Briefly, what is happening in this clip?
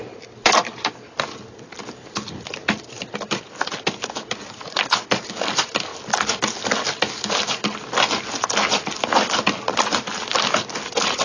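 Hands stretching, folding and squeezing a pink fluffy slime, giving dense, irregular crackling and popping as air pockets burst and the sticky slime tears and unsticks.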